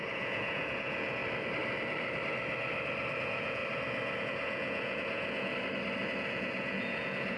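Diesel locomotive engine sound running steadily at idle, the simulated prime-mover sound of an HO scale model E8 diesel locomotive.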